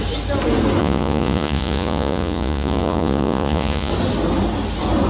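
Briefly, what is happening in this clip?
Hot water extraction carpet-cleaning wand being worked across carpet: a continuous rushing suction hiss as water and air are pulled up through the vacuum hose, swelling and easing with the strokes.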